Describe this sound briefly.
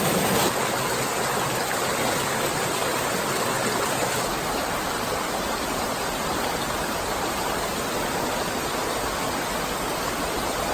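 Water rushing over a small waterfall and cascade on a rocky brook, a steady rushing noise.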